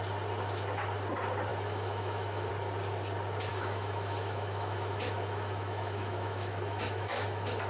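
Scattered light knocks and clatters of kitchen handling, the loudest about seven seconds in, over a steady low hum.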